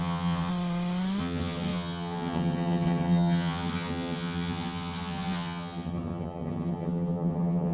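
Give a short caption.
Gas chainsaw cutting hackberry wood.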